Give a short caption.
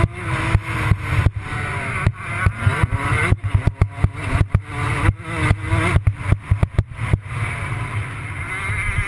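Suzuki RM125 single-cylinder two-stroke motocross engine at race pace, its pitch climbing again and again as it revs out through the gears and dropping off between pulls. Frequent sharp knocks and buffeting hit the helmet-mounted microphone as the bike runs over the bumpy dirt track.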